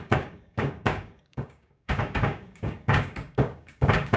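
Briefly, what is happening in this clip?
A protein shake being shaken hard in a shaker bottle.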